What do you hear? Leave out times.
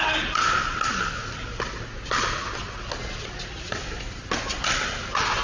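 Pickleball rally: many sharp pops of paddles striking the plastic ball and the ball bouncing on the hard court, some in quick runs, in a large indoor hall, with players' voices in between.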